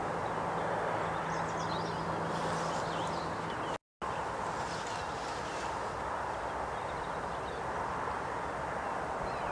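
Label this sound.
ambience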